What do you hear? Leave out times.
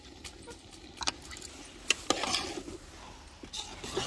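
Metal ladle stirring thick, cooked-down carrot halwa in a large metal pot, scraping the bottom with irregular clinks and knocks against the pot.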